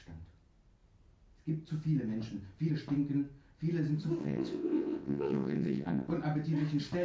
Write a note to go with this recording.
A seventh time have we come together to gather all our wicked letters becoming texts. It turns out, DER KANAL is becoming more and more an orphanage of unread poems. Presented are two extracts from the six hour lecture held in decembre. The first text is entitled ::Glücklich werden::